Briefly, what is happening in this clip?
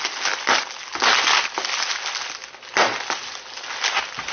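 Bubble wrap rustling and crinkling irregularly while a wrapped telescope tube is handled and lifted out of a cardboard box, with several sharp knocks and clicks.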